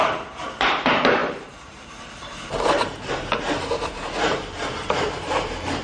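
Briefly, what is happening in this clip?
Hand tools working soft wood: rhythmic rasping and cutting strokes.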